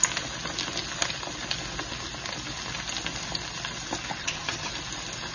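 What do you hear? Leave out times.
Breadcrumb-coated pork cutlet frying in a shallow pan of oil.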